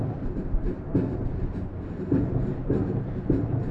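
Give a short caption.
Many boots marching in step on a concrete parade ground, a steady continuous clatter of overlapping footfalls from a formation of trainees.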